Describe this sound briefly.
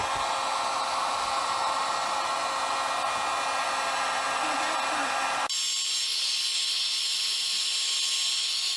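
1500-watt heat gun blowing steadily, heating an aluminium engine crankcase half so the crank bearing will slide into its bore.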